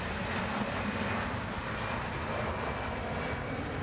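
Four CFM56 turbofan engines of an Airbus A340-300 at takeoff thrust during the takeoff roll, a loud, steady jet noise as the airliner accelerates down the runway.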